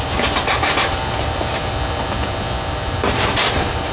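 Hands rubbing and pressing tape down across the seam of a Depron foam tube: a few short scraping noises in the first second and again past three seconds. A steady electrical hum runs underneath.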